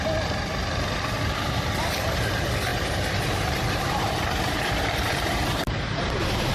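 Four-wheel-drive vehicle's engine running on an off-road track, a steady low rumble that drops out for an instant about five and a half seconds in.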